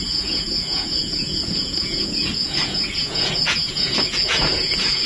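Crickets chirping in one steady high-pitched trill, with a few faint knocks.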